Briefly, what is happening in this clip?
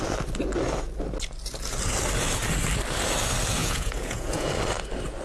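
Soft, powdery ice being bitten and chewed: a run of crumbly crunches with many small sharp crackles.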